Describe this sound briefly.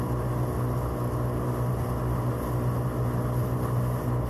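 Outboard motor of a boat running alongside a rowing shell at a steady speed, a constant low drone with no change in pitch, over the rush of water and wind.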